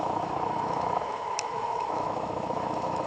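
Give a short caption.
Underwater sound around a diver breathing on a rebreather.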